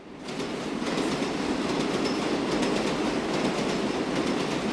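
Subway train running along the track: a dense rumble with rapid wheel clacks, fading in over the first second.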